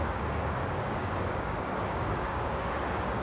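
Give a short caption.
Airbus A340-300's four CFM56 jet engines at takeoff thrust during the takeoff roll and lift-off.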